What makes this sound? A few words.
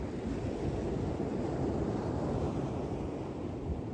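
surf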